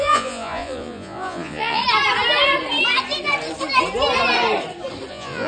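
A group of children shouting and calling out at play, several high voices overlapping. They are loudest from about one and a half seconds in.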